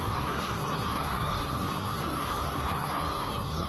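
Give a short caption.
Propane weed burner torch running steadily with a constant rushing sound, its flame played over a wooden board to scorch it.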